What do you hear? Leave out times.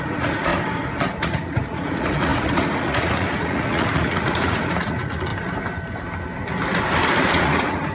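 Polar Express model train locomotive running along sectional track: a small electric motor and gears whirring, with scattered clicks and rattles.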